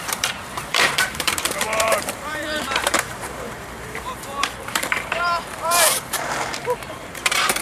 Rose Walk, The Level, Brighton, Vereinigtes Königreich - Brighton - The Level - Skater Park
In Brighton at the Level - a public skater park - the sounds of skating
soundmap international:
social ambiences, topographic field recordings